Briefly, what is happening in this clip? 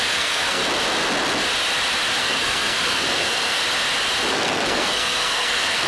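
Helicopter in flight: loud, steady turbine and rotor noise with a high whine running through it.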